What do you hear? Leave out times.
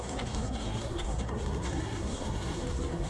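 Electric bike riding over a grassy, muddy towpath: a steady rumble of tyres on the ground mixed with wind on the microphone, and a faint steady hum from the motor.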